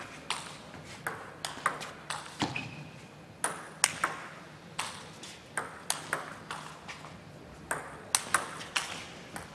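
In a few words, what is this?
table tennis ball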